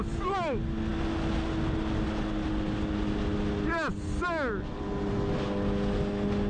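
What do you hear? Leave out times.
Suzuki Hayabusa's inline-four engine running steadily at highway speed, with wind and road noise on the microphone.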